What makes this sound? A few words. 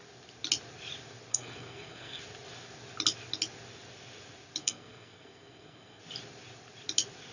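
computer mouse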